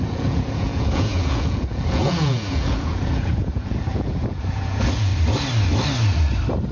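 2010 Kawasaki ZX-10R's inline-four engine idling through an Akrapovic exhaust and blipped on the throttle: one rev about two seconds in, then a quick run of three or four revs near the end, each rising and falling back to idle.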